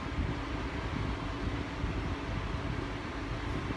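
A steady low mechanical hum with an even hiss over it, unchanging throughout.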